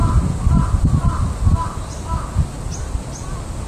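A bird calling in a quick series of short calls, about two a second, that stop about two and a half seconds in, over irregular low thumps.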